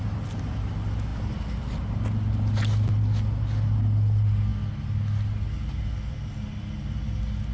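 A steady low rumble runs underneath. About two and a half seconds in, during a disc golf drive off the tee, there is one short sharp sound.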